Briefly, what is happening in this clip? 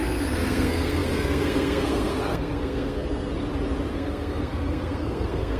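Deep, steady engine rumble of a big lifted pickup truck rolling slowly past.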